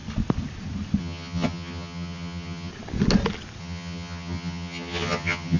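A lion chewing on a whole raw turkey, with irregular crunches and crackles as it bites into the bird, a louder low swell of sound about halfway through, and a quick run of crunches near the end.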